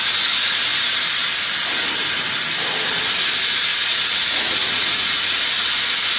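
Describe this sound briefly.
Steady loud hiss of a vacuum frying machine running.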